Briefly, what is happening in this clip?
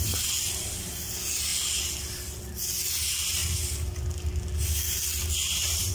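A steel ladle spreading dosa batter in circles on a hot non-stick tawa.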